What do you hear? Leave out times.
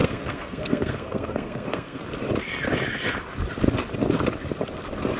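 Footsteps crunching through dry leaf litter and twigs, an uneven run of steps.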